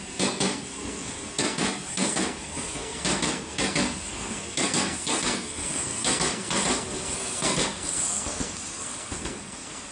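Meitetsu 2200 series electric train pulling out, its wheels clacking over rail joints and points in quick clusters. The clacks stop about seven and a half seconds in and the running noise fades as the train draws away.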